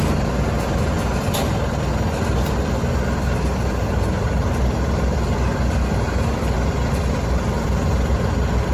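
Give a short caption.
ThyssenKrupp TE-GL traction service lift travelling upward, heard from inside the cabin: a steady low rumble of the car running up the shaft.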